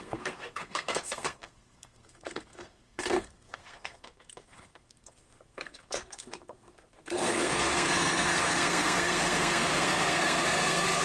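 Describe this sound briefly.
An upright vacuum cleaner winds down after being switched off.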